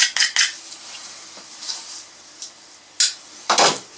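Hand deburring and handling of thick Kydex sheath pieces on a wooden workbench: a quick run of four short, sharp scrapes, then after a pause a click and a louder knock near the end as pieces are handled on the bench.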